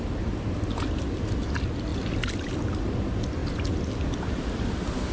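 Steady rushing of river water with wind rumbling on the microphone, and a few faint clicks scattered through it.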